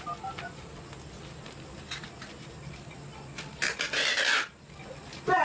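Packing tape being pulled off its roll while a parcel is taped up: two loud ripping screeches, one about four seconds in and another near the end, with small clicks and handling rustles before them.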